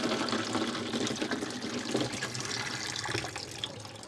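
Cooking water poured from a stainless steel saucepan into a stainless steel sink, splashing steadily and tapering off near the end, as boiled salt fish is drained.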